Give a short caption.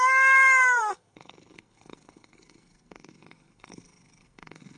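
Cats meowing: three short meows.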